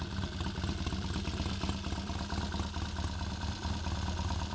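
1964 Triton cafe racer's Triumph parallel-twin engine idling steadily, chokes off, warming up after a cold start.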